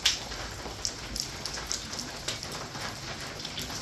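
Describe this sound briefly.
Steady rain pattering.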